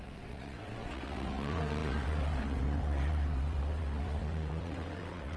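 A motor vehicle's engine running nearby, swelling over a few seconds into a steady low rumble and easing off slightly, then cut off suddenly near the end.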